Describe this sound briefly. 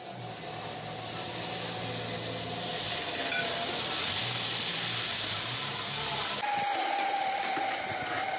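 Power tools working steel, heard in several short clips cut together: a steady hiss with a wavering whine over it.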